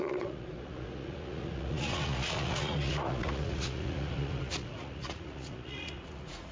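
Water splashing and scraping as a stone pot is washed by hand in a large metal basin, with scattered knocks. A steady low hum runs underneath.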